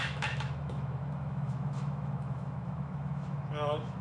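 A tennis racket dropped onto a hard floor, landing with two or three quick clattering knocks just after the start, over a steady low hum.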